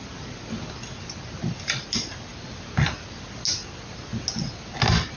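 A few faint, scattered clicks as fingertips pick at the tape and cable plug inside an open laptop, the loudest about five seconds in.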